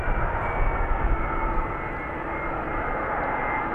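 Boeing 767's twin jet engines running at low power as the airliner taxis: a steady rush with several high, steady whining tones over it.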